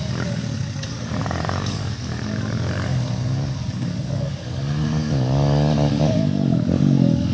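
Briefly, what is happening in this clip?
Several dirt bike engines revving on a motocross track. Their overlapping pitches rise and fall as the riders open and close the throttle.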